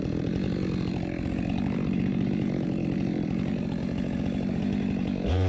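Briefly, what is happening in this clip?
Chainsaw cutting into the base of a eucalyptus trunk during felling, running at high revs under load.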